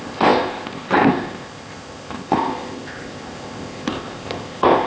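Tennis rally: rackets striking the ball, heard as sharp pocks a second or more apart, four loud ones with a fainter one just before the last.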